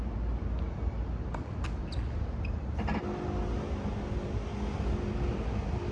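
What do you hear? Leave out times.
Steady low rumble of road traffic.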